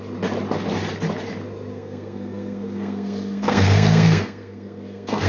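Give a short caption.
Industrial lockstitch sewing machine stitching satin fabric in a series of short runs, with a steady motor hum between them.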